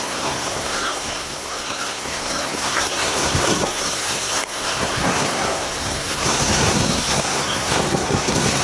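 Wind buffeting the microphone over choppy sea water sloshing and splashing around a sea kayak's bow, with waves washing against nearby rocks.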